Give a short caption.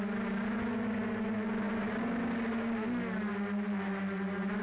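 Quadcopter's electric motors and propellers running close to the microphone: a loud, steady buzzing hum whose pitch wavers up and down with the throttle.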